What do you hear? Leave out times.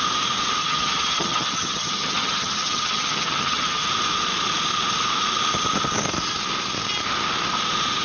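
Small belt-driven band sawmill running with a steady high whine, its blade cutting through short acacia logs in swells of louder sawing noise.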